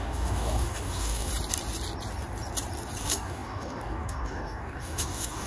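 Dry fallen leaves rustling and crackling irregularly under the paws of two Weimaraner puppies as they scuffle and wrestle, over a steady low rumble.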